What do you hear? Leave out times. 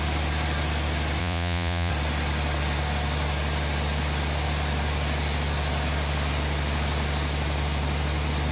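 Large band sawmill running steadily while its blade rips a big trembesi (rain tree) log lengthwise into a slab. It makes an even, loud mechanical drone with a deep hum under a constant sawing hiss.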